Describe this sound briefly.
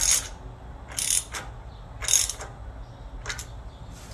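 Socket ratchet clicking as bolts are tightened.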